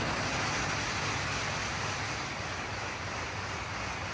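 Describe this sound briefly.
A Tohoku Shinkansen bullet train (a Tsubasa coupled to a Yamabiko) passing through the station at high speed without stopping.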